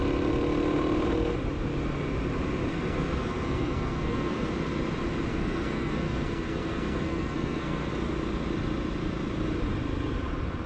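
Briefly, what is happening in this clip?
Motorcycle engine running steadily while riding off-road.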